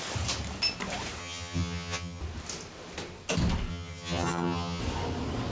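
KONE elevator car doors: a few light clicks, then the doors sliding shut with a thud about four seconds in, followed by a steady low hum.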